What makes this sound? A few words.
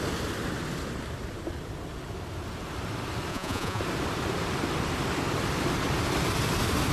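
rushing noise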